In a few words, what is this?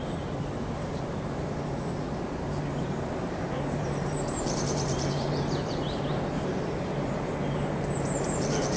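bird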